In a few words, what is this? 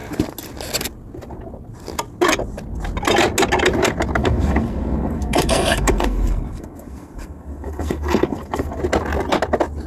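cordless drill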